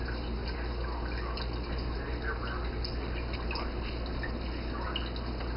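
Water trickling and dripping in a small tabletop fountain, many small drops falling, over a steady low hum.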